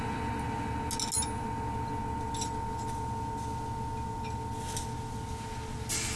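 A large Paiste gong's ring dying away, a faint hum of held tones. About a second in comes a short, sharp metallic clink, and near the end a soft hiss starts to build.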